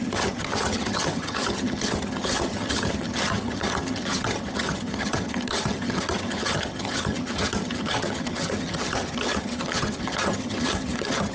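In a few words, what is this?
banknotes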